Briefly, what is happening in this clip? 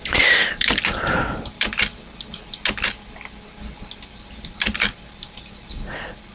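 Computer mouse clicks and a few keyboard key presses: scattered short, quiet clicks at uneven intervals, while crossing selection windows are picked and the erase command is typed in AutoCAD.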